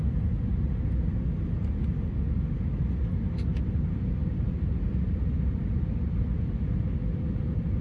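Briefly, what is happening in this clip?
Steady airliner cabin noise during the descent on approach: a constant low rumble of engines and rushing air, with a faint steady hum over it.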